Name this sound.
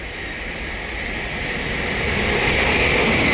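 high-speed train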